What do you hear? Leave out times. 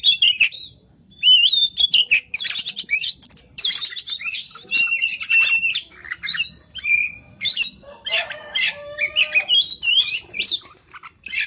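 Oriental magpie-robin singing loudly and almost without a break: a fast, varied run of whistles, trills and harsh notes.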